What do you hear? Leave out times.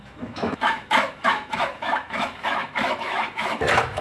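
Hand tools knocking, scraping and rattling on a cluttered workbench.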